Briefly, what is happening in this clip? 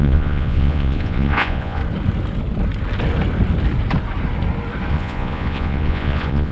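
Wind buffeting the microphone on a moving bicycle, over a steady rolling rumble of tyres on the road.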